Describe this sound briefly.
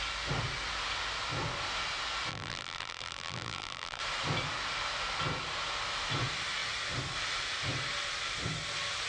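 Reading & Northern 425, a 4-6-2 Pacific steam locomotive, pulling away with its cylinder cocks open: a loud steady hiss of steam.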